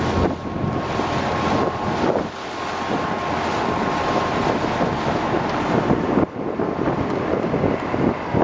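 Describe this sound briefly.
Small fishing boat under way: its engine running steadily beneath a loud rush of wind on the microphone and water along the hull.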